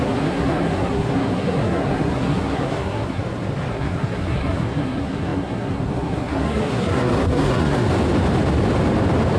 Santa Barbara, CA 93106美国 - The sound of the sea waves
I recorded the sound of the sea waves during afternoon. There was no high winds during that time. I used the Tascam DR-40X to record the sound.
California, USA, 18 October 2019, 14:30